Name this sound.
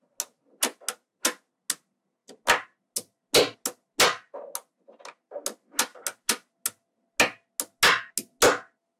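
magnetic balls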